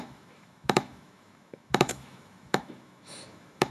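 Computer mouse clicked repeatedly: five sharp clicks or quick double clicks, about one a second.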